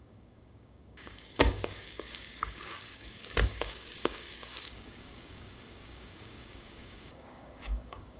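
Korean sweet pancakes (hotteok) sizzling in oil in a frying pan, with several sharp clicks of a metal utensil against the pan. The sizzle drops about halfway through and stops, and a single dull knock comes near the end.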